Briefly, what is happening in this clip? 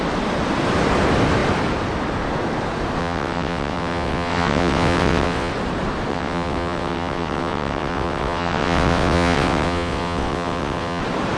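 Sea waves breaking on a beach.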